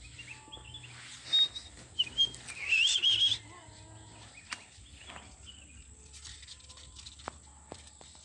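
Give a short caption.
A bird calling.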